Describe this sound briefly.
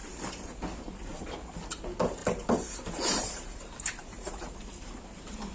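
Close-up eating sounds of chicken curry and rice eaten by hand: wet chewing and lip smacks as scattered clicks.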